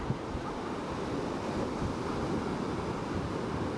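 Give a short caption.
Ocean surf breaking just offshore and washing up a sandy beach, a steady rush with slow gentle swells.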